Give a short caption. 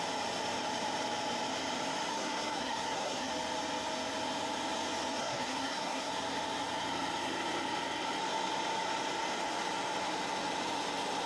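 Kitfox light aircraft's engine and propeller droning steadily in cruise, mixed with rushing wind noise, heard from inside the cabin.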